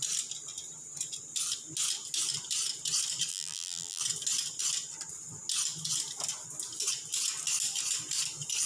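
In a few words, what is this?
simmering pot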